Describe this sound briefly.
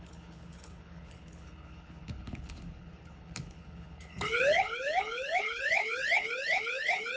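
A few handling clicks and knocks as a device on the wall is operated.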